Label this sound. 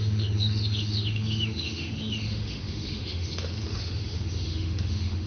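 bird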